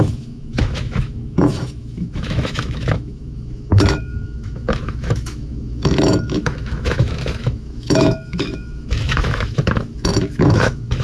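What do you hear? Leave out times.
Vegetables (tomatoes, chilies and herbs) set down by hand onto a ceramic plate: irregular light knocks, clinks and scrapes.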